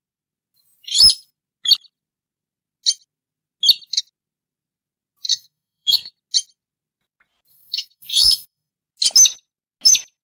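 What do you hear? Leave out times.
Recorded lure call of the sintar rail.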